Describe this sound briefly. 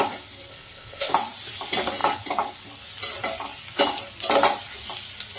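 A long steel spoon stirs and scrapes vegetables frying in oil in a stainless steel pot, clinking against the pot in quick, irregular strokes over a steady sizzle.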